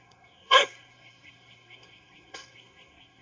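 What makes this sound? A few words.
dog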